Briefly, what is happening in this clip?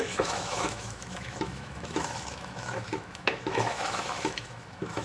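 Wooden spoon stirring a thick stew of maize, beans and greens in a stainless-steel pot, with irregular scrapes and knocks against the pot's sides and bottom. The pot is simmering on the heat underneath.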